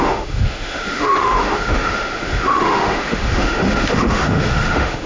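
Mountain bike rattling and clattering over a rough, rocky forest trail, with knocks from the trail. The rider's hard, rhythmic panting comes about every second and a half.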